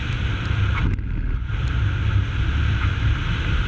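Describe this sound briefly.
Holden VY Commodore's 3.8-litre V6 running on track, a deep steady drone under a constant rush of wind and tyre noise.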